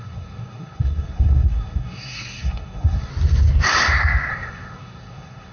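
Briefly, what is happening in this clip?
A person breathing close to a microphone.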